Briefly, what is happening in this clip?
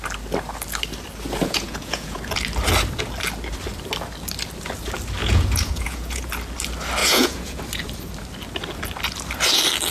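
Close-miked eating sounds: biting into and chewing braised pork belly, with scattered wet smacks and clicks.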